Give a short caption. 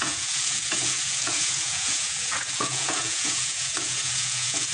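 Onions and green capsicum sizzling in hot oil in a non-stick pan while a wooden spatula stirs and scrapes through them, with scattered light knocks of the spatula against the pan.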